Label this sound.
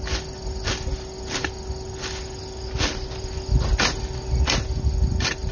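insects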